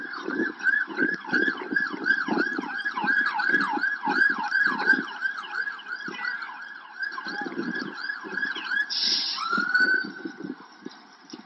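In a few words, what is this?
siren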